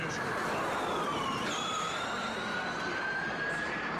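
Formula E Gen 2 car's electric drivetrain whining as it drives off down the street, the siren-like pitch dipping and then rising steadily.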